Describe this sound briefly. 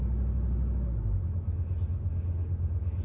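Scania N230UD OmniCity bus's five-cylinder diesel engine running loud and steady under way, heard from on board.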